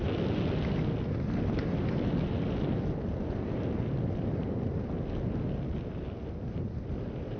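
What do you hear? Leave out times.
Wind rushing over the microphone of a head-mounted camera on a skier going downhill, with the hiss of skis running over snow.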